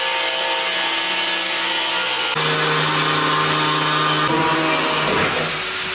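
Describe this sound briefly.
Small handheld electric power tool grinding on a sintered stone slab: a loud hiss with a motor whine.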